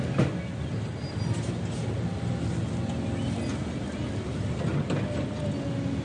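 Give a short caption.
Diesel engines of excavators and dump trucks running together.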